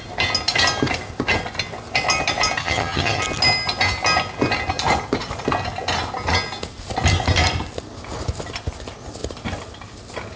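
Steel grapple parts being handled and fitted together on a workbench: repeated metallic clinks and clanks of a black steel arm, rod and bolts, with a heavier knock about seven seconds in.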